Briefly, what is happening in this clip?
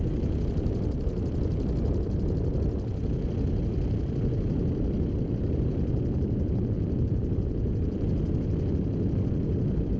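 Gyrocopter in level flight: its engine and pusher propeller drone steadily, mixed with a heavy low rush of airflow, with no change in pitch or loudness.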